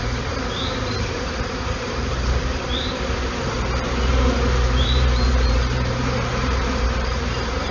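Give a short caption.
Honeybee swarm humming steadily as it clusters on and moves into a straw skep.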